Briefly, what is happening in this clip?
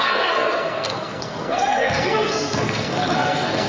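A basketball bouncing on an indoor gym court during play, with voices of players and onlookers calling out in the large hall.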